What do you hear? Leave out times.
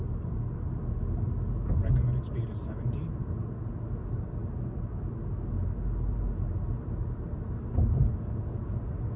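Steady road and engine rumble inside a Honda car's cabin while it cruises on a highway, with a few brief faint ticks here and there.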